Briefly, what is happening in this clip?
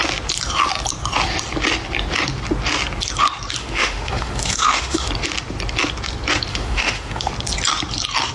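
Freezer frost being crunched: a near-continuous run of crisp crunches from mouthfuls being bitten and chewed and a spoon breaking into the frost in the bowl.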